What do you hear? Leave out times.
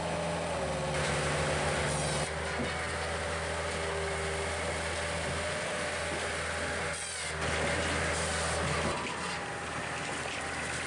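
Bell's Machining 4000C firewood processor at work: its engine runs steadily while hardwood logs are split and the split firewood drops out. The engine pitch shifts now and then.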